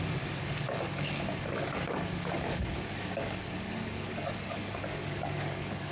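Scattered light clicks and taps of small objects being handled, over a faint low hum.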